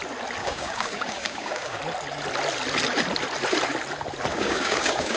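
Water sloshing and splashing around legs wading quickly through a shallow, fast-running stream.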